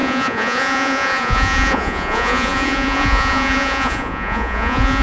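Snowmobile engine revving in repeated surges while the sled climbs through deep powder snow, its pitch rising and falling back several times.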